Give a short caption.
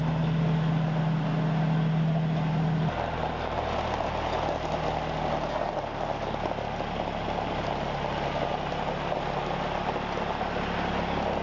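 Kubota L3901 compact tractor's three-cylinder diesel engine running steadily while it carries a log on its front loader.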